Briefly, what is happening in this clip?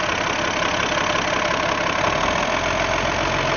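Diesel engine of a 2007 Peterbilt 340 crane truck idling steadily, heard up close in the open engine bay.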